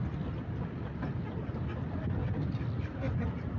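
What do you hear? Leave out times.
Ducks quacking repeatedly.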